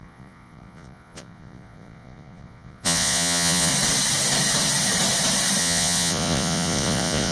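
F-16 jet engine running on the ground, a steady loud rushing hiss that starts suddenly about three seconds in and fades out near the end. Before it there is only a faint background with a few small clicks.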